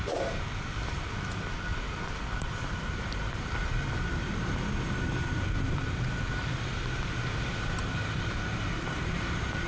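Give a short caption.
Steady low rumble of distant city traffic.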